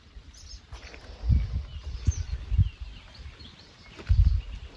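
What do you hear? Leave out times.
Small birds chirping and twittering in short, high calls throughout, with several low rumbles on the microphone.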